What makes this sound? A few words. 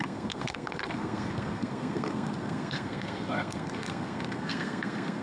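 ambience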